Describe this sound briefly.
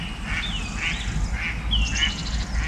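Small birds chirping in runs of short, quick notes.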